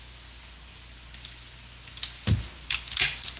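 A few computer keyboard keystrokes, scattered faint clicks and then a quick cluster of sharper ones in the second half, one with a low thud.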